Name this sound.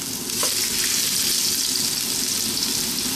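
frying food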